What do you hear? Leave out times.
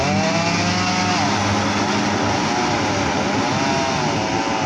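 Komatsu hydraulic excavator working.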